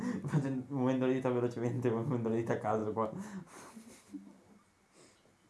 Pavia, Italy - randomly playing guitar stings
Boy casually playing with guitar stings